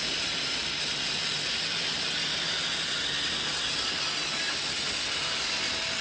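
Live garage/grunge rock band playing at full volume: a dense, steady wall of heavily distorted electric guitar noise.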